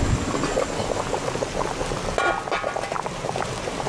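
Thick vegetable soup boiling hard in a stainless steel pot over a campfire: continuous irregular bubbling and popping of the thickened broth. A single short clink sounds about two and a half seconds in.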